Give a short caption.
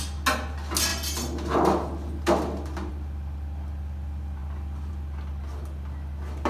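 Aluminium trim coil sheet rattling and flexing as it is bent and handled on a portable sheet-metal brake, in two bouts of clattering, over a steady low hum.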